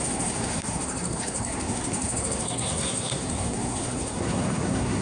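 Insects chirring in a steady, high-pitched, rapidly pulsing trill that stops a little over four seconds in. Two short sharp clicks come about one and three seconds in.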